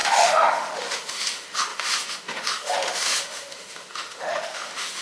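Scissors cutting through a stiff paper pattern along a curve: a run of short snips and paper rustling, loudest from about one and a half to two and a half seconds in. A few brief vocal sounds come in between, one right at the start and others around two and a half and four and a half seconds in.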